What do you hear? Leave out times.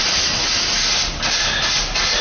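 Nylon paintbrush stroking acrylic latex paint onto the bevelled profile of a cabinet door: a run of short, scratchy brush strokes.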